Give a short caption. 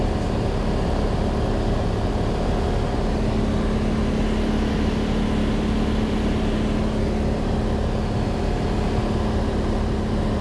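Cessna 182's single piston engine and propeller droning steadily in flight, heard inside the cabin, with an even hum and no change in pitch.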